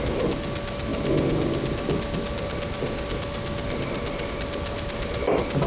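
Handling and movement noise from a handheld camera being carried about: faint irregular rustling over a steady thin hum, with one sharp knock near the end.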